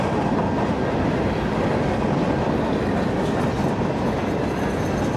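A train passing at close range: a steady, loud rumble of wheels running on the rails, easing off slightly near the end.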